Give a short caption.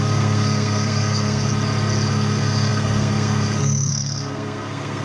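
Vertical knee milling machine running, with its spindle motor humming steadily while the cutter mills across a metal caster wedge.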